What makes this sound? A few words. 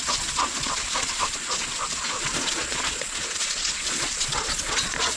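dog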